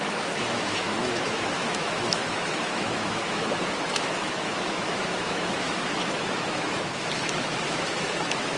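River water flowing over stones at the bank, a faint steady rush with a few small ticks of drips or splashes.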